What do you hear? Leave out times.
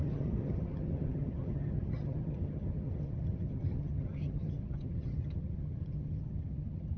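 Jet airliner cabin noise while the plane taxis on the ground.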